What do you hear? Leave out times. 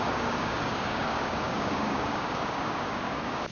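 Road traffic.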